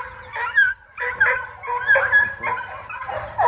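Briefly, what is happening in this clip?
A pack of young foxhounds baying on a running trail.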